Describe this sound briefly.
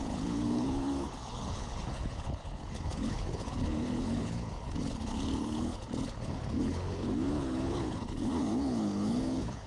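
Dirt bike engine, heard from a camera on the bike, revving up and down continually with the throttle, with short easings off between pulls.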